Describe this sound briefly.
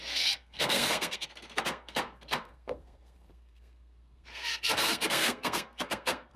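Power driver sinking long construction screws through the skirt board and rim joist into a solid wood newel post.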